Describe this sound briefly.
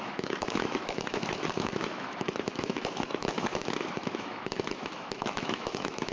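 Pistol gunfire from a line of shooters firing at once: many sharp shots overlap into a dense, continuous crackle.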